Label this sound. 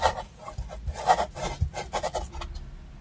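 knife cutting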